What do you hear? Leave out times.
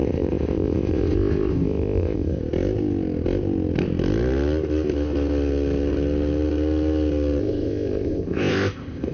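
Small off-road vehicle engine running under way, its pitch rising and falling with throttle and gear changes, with rattling from the machine.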